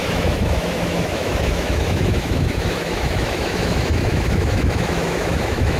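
Ocean surf washing and breaking over a rocky shore, a steady rushing wash, with wind buffeting the microphone in irregular low gusts.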